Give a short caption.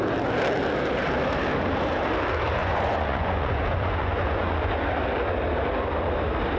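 F-35A Lightning II fighter jets' single F135 turbofan engines, loud and continuous as the jets fly low approaches.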